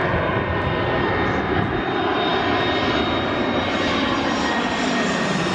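Twin-engine jet airliner passing low overhead on final approach to land: loud, steady jet engine noise with a high whine, growing brighter and sharper near the end as it comes overhead.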